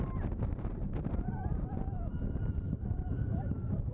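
The Big One's steel coaster train rumbling along its track, with wind buffeting the microphone. Riders' long wavering screams and whoops carry over the rumble, one held at the start and more from about one and a half seconds in.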